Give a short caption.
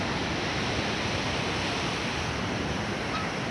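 Fast mountain river rushing over boulders in white-water rapids, a steady wash of water noise.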